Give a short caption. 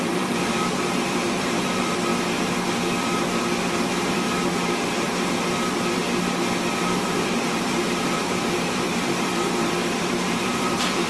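Laser engraver running as it engraves a skateboard deck: a steady whirring hum with a few held tones.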